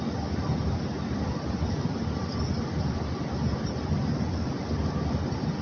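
Steady, loud low rumble of a barge being unloaded: a heap of crushed coal sliding and pouring down out of the hold.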